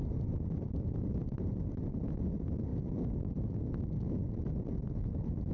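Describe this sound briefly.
Freefall wind rushing over a skydiver's camera microphone: a steady, loud, deep roar of air.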